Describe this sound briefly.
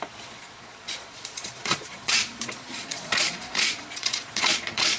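Crinkle-cut (wavy-blade) knife chopping peeled celeriac on a plastic cutting board: a long series of sharp knocks at an uneven pace.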